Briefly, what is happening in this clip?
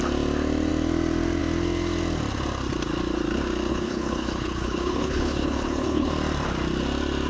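KTM 350 EXC-F single-cylinder four-stroke dirt bike engine running at a steady trail pace, its pitch dipping briefly and coming back up several times as the throttle is eased off and rolled on again.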